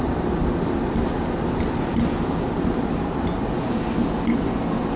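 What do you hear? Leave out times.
Marker pen squeaking faintly on a whiteboard in short strokes as a phrase is written, with a few light ticks of the pen against the board.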